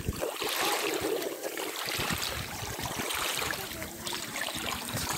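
River water sloshing and splashing around men wading while they handle a cast net, with wind buffeting the microphone.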